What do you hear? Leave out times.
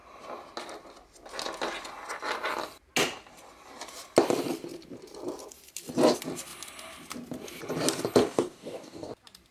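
Plastic PC case fan being taken apart by hand: irregular scraping, rustling and a few sharp clicks as the impeller is pulled out of its frame and the parts are handled.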